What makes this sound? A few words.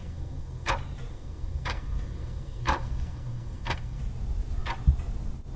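clock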